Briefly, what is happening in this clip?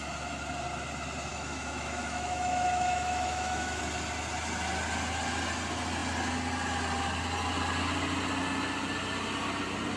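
Diesel truck engines running under load as a Mitsubishi Fuso tanker tows a stalled, overloaded small diesel truck up a steep climb.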